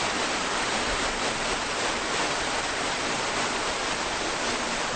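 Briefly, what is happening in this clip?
Steady rush of waterfall and creek water.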